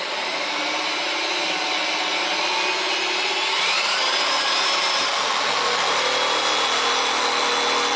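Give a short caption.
Corded electric drill boring a 1-inch hole through the plastic lid of a 5-gallon bucket.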